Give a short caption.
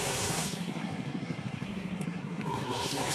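Gas string trimmer engine running while cutting grass.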